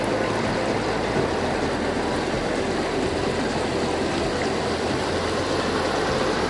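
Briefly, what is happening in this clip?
Shallow rocky mountain stream rushing steadily over stones in riffles.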